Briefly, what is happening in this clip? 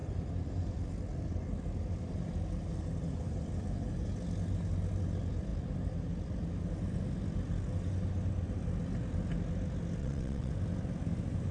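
Boat engines rumbling low and steady.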